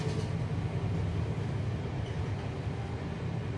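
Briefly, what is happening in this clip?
Cummins ISL9 diesel engine of a 2011 NABI 40-SFW transit bus running under way, heard from on board: a steady low drone that swells and eases in level, with a few brief rattles. The ZF Ecolife automatic transmission is nearly silent.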